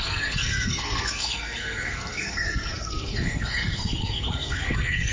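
Many caged white-rumped shamas singing at once in competition: a dense, unbroken chorus of overlapping whistles, rapid trills and chattering phrases.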